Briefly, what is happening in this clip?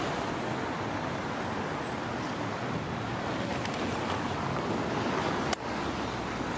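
Steady road traffic noise from cars moving on a wide, busy road.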